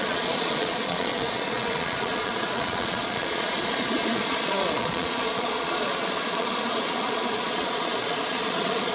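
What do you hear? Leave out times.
Steady hiss of steam escaping from a line of GWR Castle-class steam locomotives standing in steam, over the chatter of a crowd of spectators.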